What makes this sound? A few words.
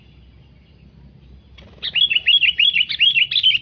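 bulbul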